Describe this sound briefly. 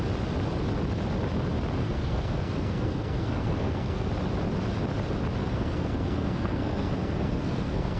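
Steady wind rush on the microphone of a moving Harley-Davidson XL1200R Sportster, with the bike's 1200 cc V-twin engine running evenly underneath.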